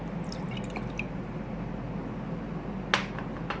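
Liquid dripping and trickling from a small tipped glass into a glass mug, a few faint drips early on, then a sharper tap about three seconds in and another soon after.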